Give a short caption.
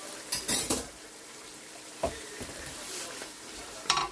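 Wooden spoon stirring yogurt into masala frying in a metal pot: a steady sizzle, with a few knocks and scrapes of the spoon against the pot.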